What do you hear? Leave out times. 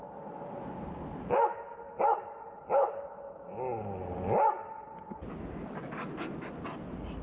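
A husky-type dog barking, about six short, sharp barks, one led in by a brief rising whine.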